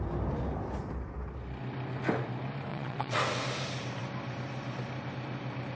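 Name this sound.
semi truck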